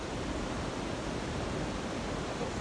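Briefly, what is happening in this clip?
A steady rushing hiss throughout.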